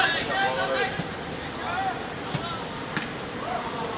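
Footballers shouting and calling to each other on the pitch, with a few sharp knocks of the ball being kicked, the last as a shot at goal. A faint high steady whine comes in over the last second and a half.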